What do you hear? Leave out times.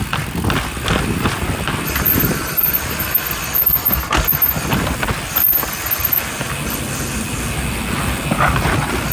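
Mountain bike riding over a rough dirt trail: irregular rattles and knocks over a steady rolling rumble.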